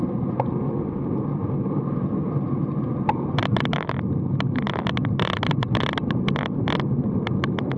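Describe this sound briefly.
Steady rush of wind and tyre rumble picked up by a bicycle-mounted camera on a road bike riding at about 35 km/h, with scattered sharp clicks.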